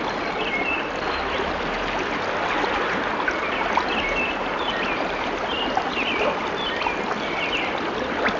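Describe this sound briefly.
Stream babbling steadily.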